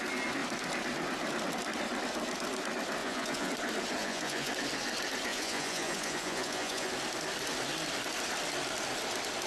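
Garden-railroad model freight train rolling steadily past close by: a continuous rumble of wheels on the track, peppered with many small clicks.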